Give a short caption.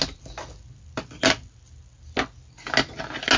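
Foam ink-blending tool rubbed over cardstock in short, soft strokes.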